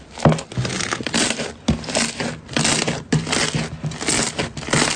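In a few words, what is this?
slime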